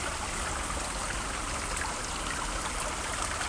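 Water running steadily over rocks in a small backyard pond stream.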